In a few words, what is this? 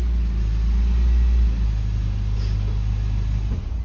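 car engine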